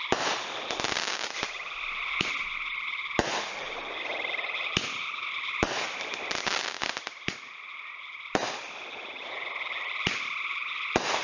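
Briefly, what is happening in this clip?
A 500 g multi-shot fireworks cake firing shot after shot.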